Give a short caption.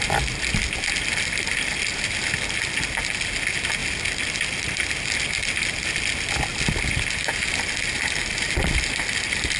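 Underwater ambience heard from below the surface: a steady crackle of many small clicks.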